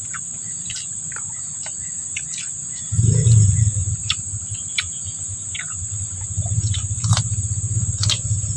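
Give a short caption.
Steady high-pitched drone of insects such as crickets, with scattered faint clicks.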